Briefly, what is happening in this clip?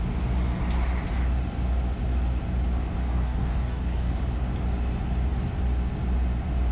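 Lorry's diesel engine idling with a steady, low, evenly pulsing hum.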